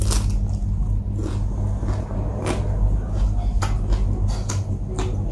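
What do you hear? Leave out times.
Close-up chewing of something crisp, a raw Chinese cabbage leaf, with irregular sharp crunches.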